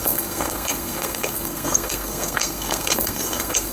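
Close-miked chewing: irregular wet mouth clicks and smacks, several a second, as a sweet dried unripe walnut is chewed with the mouth closed.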